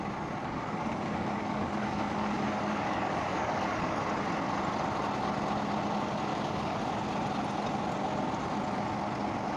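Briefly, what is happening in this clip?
Class 45 'Peak' diesel locomotive D123 running past with its train, its engine humming steadily under the rumble of wheels on the rails.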